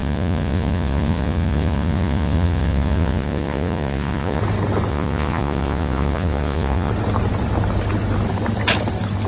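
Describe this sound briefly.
Broth simmering in a wok, soft liquid bubbling over a steady low hum, with a few sharp clicks and knocks scattered through.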